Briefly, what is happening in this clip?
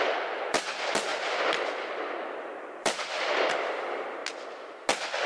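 Caliber Storm Chaser 200 g consumer fireworks cake firing its shots.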